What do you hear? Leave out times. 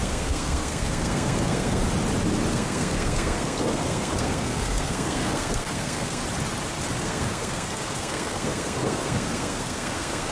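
Steady pouring rain, with a low rumble of thunder underneath.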